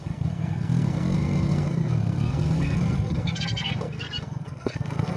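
Motorcycle engine running steadily while being ridden along a rough dirt track, with a brief high, wavering animal or bird call about three and a half seconds in.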